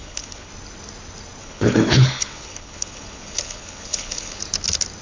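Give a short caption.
Sharp clicks of a computer keyboard and mouse: a few single clicks.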